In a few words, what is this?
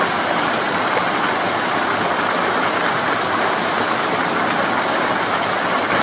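stream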